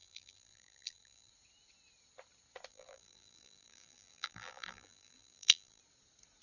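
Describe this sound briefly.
Steady high-pitched drone of insects.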